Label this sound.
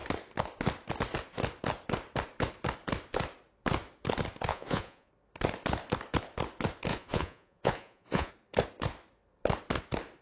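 knee slapping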